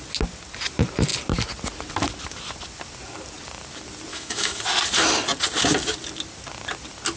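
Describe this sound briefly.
Scattered clicks, taps and knocks of the hard plastic Xbox Series X casing and parts being handled during disassembly.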